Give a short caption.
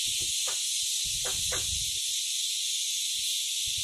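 Steady high-pitched chorus of insects, such as cicadas or crickets, at dusk. Under it are irregular low rumbles and knocks from the phone being moved and handled.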